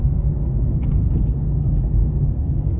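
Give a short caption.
A car driving along a road: a steady low rumble of engine and tyre noise.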